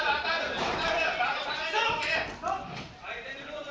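Loud shouting voices in a large hall, calling out through most of the stretch and easing off near the end.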